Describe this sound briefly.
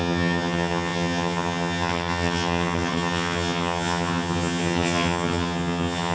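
Airbus A320 airliner's jet engines running at high power through the takeoff roll and liftoff.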